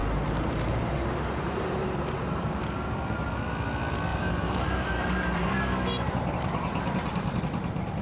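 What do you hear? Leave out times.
Diesel locomotive engine running steadily as a passenger train rolls slowly in.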